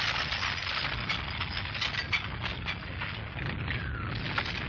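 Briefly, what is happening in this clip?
Battle noise on an old film soundtrack: a continuous low rumble of distant artillery fire under dense crackling and clattering.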